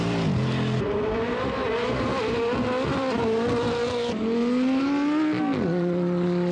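Supercar engines accelerating hard past the listener, their pitch climbing through the revs and dropping sharply at gear changes, about half a second in and again around five and a half seconds in. The sound switches abruptly between different cars as the clips change.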